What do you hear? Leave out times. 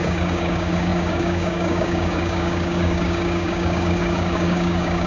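Isuzu tilt-tray tow truck's diesel engine running with its winch drawing a crashed hatchback up the tray.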